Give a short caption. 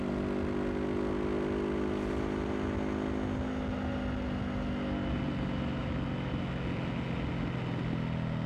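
Honda CB500F's 471 cc parallel-twin engine running through its stock exhaust at a steady cruise.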